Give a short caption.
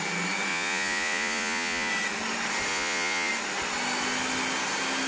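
Electric motor of an aluminium cut-off saw converted into a chainsaw chain grinder, running steadily at full speed, with the hiss of its grinding stone sharpening a chain cutter tooth.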